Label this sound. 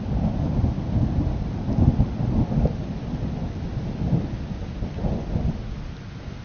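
thunderstorm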